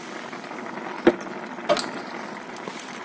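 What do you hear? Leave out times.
Milky vegetable curry simmering in a kadai, a steady bubbling hiss, with a few sharp clinks of utensils.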